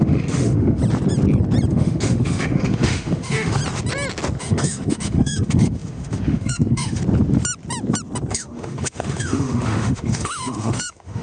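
A rubber squeaky dog toy squeaking in quick repeated squeals as a terrier bites down on it while carrying it. Crunching steps on hard-packed snow and low wind rumble on the microphone run underneath.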